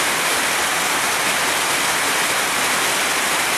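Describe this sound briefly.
Heavy rain pouring steadily on tree leaves, an even unbroken hiss with no thunder.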